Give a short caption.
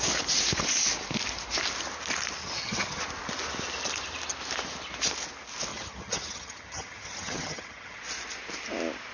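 Footsteps of a person walking along a dirt forest path: a long run of soft steps.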